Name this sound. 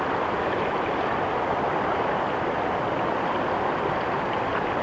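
river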